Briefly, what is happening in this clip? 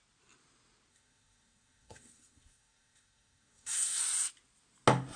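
Cloth rubbing and wiping on a sewing machine's plastic handwheel as it is cleaned, with faint scratching throughout. A few sharp knocks come through.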